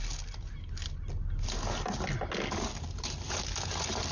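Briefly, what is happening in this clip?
Hands rummaging through a heap of costume jewellery.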